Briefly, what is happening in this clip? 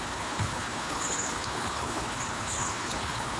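Steady outdoor background hiss with a few short, high chirps from small birds scattered through, and a couple of soft low thumps.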